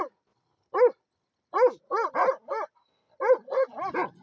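Bhotiya dog barking in quick runs of two to four sharp barks, about a dozen in all, at another dog it is facing off with.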